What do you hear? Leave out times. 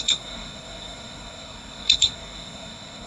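Computer mouse buttons clicking.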